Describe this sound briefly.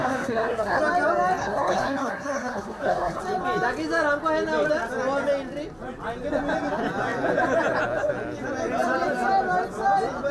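Several voices talking and calling out over one another, a steady chatter with no single speaker standing out.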